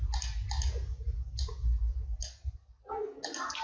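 Computer mouse clicking: several separate sharp clicks, irregularly spaced, over a steady low hum.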